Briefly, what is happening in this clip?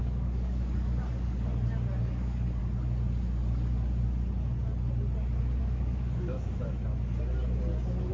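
A small motorboat's engine running steadily at cruising speed, a constant low hum heard from on board, with the rush of water along the hull.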